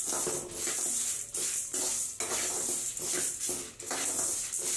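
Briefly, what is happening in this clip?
A steel spoon scrapes and clinks against an aluminium kadai, stirring black urad dal and whole dried red chillies as they dry-roast.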